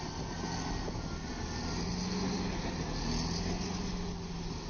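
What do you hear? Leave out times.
Caterpillar D7 crawler bulldozer's diesel engine running under load as the dozer pushes soil with its blade, its pitch rising and falling with the load. A faint high whine rises and falls alongside.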